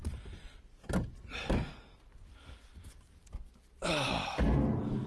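Split pieces of seasoned red oak firewood knocking together as they are stacked in a pickup bed: two sharp knocks about a second and a half and one and a half seconds in, and a loud thunk near the end. Around that last thunk, a man lets out a heavy breathy exhale.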